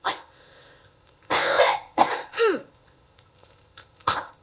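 A boy coughing and letting out short strained cries that fall in pitch, his reaction to an extremely sour candy.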